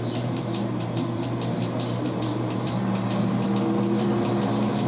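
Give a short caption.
Steady low hum under a constant hiss.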